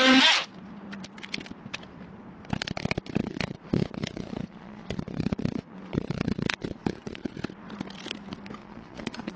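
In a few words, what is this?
power hammer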